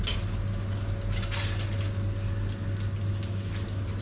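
Scattered light clicks and scrapes of charcoal being handled in a smoker's fire pan, over a steady low hum.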